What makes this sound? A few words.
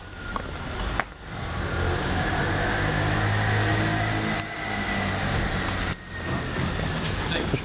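traffic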